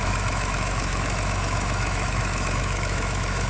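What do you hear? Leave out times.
Oliver 1850 tractor's diesel engine running hard under load while it pulls a dead-weight sled, its rear tyres spinning into the dirt.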